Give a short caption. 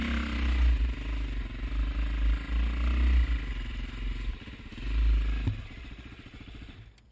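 Dirt bike engine running as the bike is ridden over rough trail.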